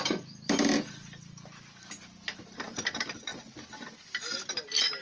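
Ratchet handle clicking as it turns the screw of a cylinder-liner puller, drawing a liner out of the engine block. There are sharp metal clanks near the start and about a second in, then a run of small clicks, with another clank near the end.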